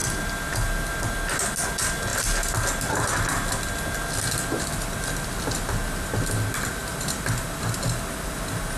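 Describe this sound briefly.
Plastic tank treads of a DFRobotShop Rover kit clicking and rattling in irregular light taps as they are stretched and worked onto the plastic sprockets and wheels.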